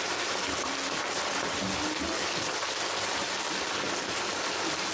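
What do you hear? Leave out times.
Beef chunks sizzling as they fry in oil with browned onions in a non-stick wok, stirred with a spatula.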